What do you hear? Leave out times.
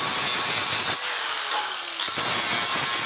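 Handheld angle grinder grinding the welded corners and edges of a small steel-tube frame, the disc scraping on the metal.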